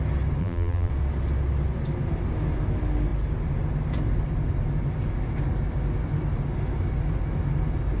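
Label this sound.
wheel loader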